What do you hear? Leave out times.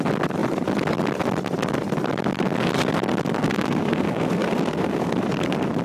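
Steel runners of a DN iceboat rumbling and hissing over the ice at speed, with wind buffeting the microphone. The noise is loud and steady.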